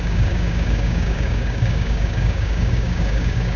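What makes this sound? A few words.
engine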